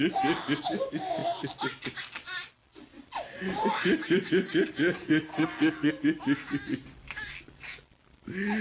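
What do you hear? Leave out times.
A man and a baby laughing together.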